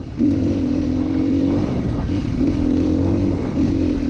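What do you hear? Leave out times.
Dirt bike engine heard from on the bike, its revs rising and falling constantly as the throttle is worked along a rough trail, with brief dips where the throttle is closed.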